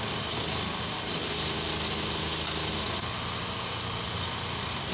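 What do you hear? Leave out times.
A three-stage PCP high-pressure hand pump being worked in slow strokes, charging a tank, with a hiss of air that swells and fades with the strokes. A steady low motor hum runs underneath.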